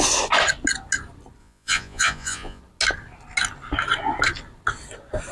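Mouth sounds of eating instant noodles: a slurp of noodles near the start, then chewing with many irregular sharp clicks.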